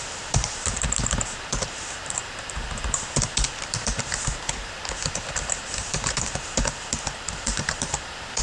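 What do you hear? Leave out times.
Typing on a computer keyboard: irregular key clicks in uneven runs.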